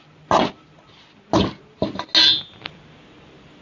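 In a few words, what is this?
spoon and bowl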